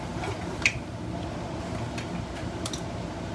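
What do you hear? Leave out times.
Utensils clicking and scraping against the pot as shrimp, corn, potatoes and vegetables are stirred.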